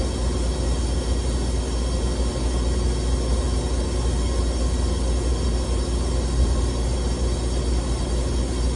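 Steady low hum of industrial plant machinery, with a few faint steady tones above it.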